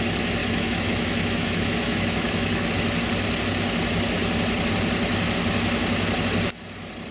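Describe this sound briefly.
Fire engines idling at an incident scene: a steady, low engine hum.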